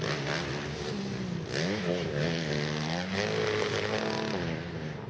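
Motocross bike engine revving as the rider goes over jumps, its pitch rising and falling with the throttle. It then holds a higher steady note and grows quieter near the end as the bike rides away.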